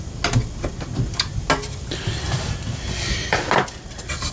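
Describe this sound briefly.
Irregular light clicks and metallic taps as stiff solid-core heater wires are pressed and tucked down against a tube amp's metal chassis, about a dozen small knocks spread unevenly.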